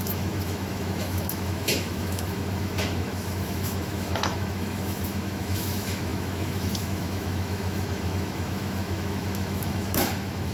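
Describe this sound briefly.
Steady low machine hum throughout, with a few scattered short clicks and knocks from chicken pieces being handled on a plastic cutting board.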